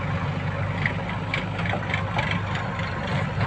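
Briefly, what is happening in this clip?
JCB 3DX backhoe loader's diesel engine running steadily.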